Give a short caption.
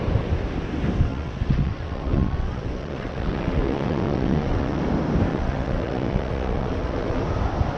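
Ocean surf washing onto a sandy beach, swelling and easing several times, over wind buffeting the microphone.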